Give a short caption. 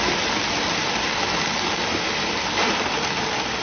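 Countertop blender running at full speed, crushing mango pieces and ice into a shake.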